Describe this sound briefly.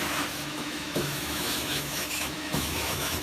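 Enkar UV-VA barrel-top wet/dry chip suction machine (220 V, 3 kW) running steadily.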